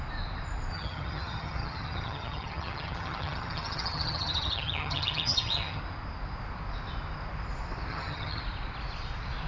A39 highway, Aire du Jura under the trees.